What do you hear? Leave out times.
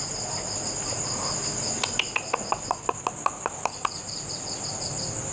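Crickets and other night insects chirring steadily in a high-pitched chorus.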